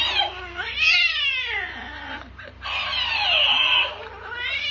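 A cat yowling in long, wavering calls that slide up and down in pitch, alternating with a plush talking-hamster toy replaying them in a higher, squeaky voice.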